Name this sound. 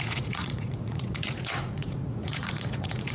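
candy wrapper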